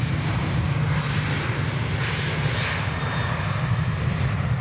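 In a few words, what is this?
jet engine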